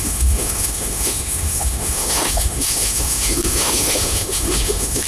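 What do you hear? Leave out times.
A small 1/18-scale RC crawler built on a Traxxas TRX-4M crawls over roots and moss. Its tires and chassis make scattered light clicks and crackles, with no steady rhythm.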